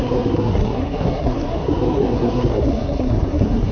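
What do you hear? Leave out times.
East Rail Line electric multiple-unit train moving along the platform: a steady rumble of wheels on the rails with a low electric whine that drifts slowly in pitch.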